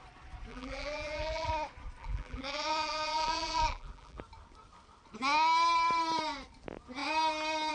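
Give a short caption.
Sheep bleating: five drawn-out calls one after another.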